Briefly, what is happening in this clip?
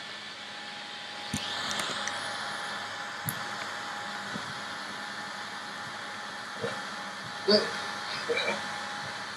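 Steady background hiss with a faint constant hum tone, a few soft knocks and occasional gentle swells of noise.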